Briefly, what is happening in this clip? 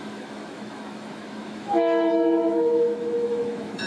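A diesel locomotive approaching and passing, its engine and wheels growing steadily louder.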